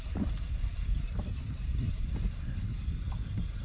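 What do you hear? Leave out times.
Wind rumbling on the microphone, with water lapping and slapping against the hull of a bass boat in small irregular ticks.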